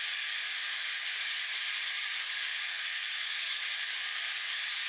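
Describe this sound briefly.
Airbus airliner's jet engines running at taxi power, a steady hissing whine.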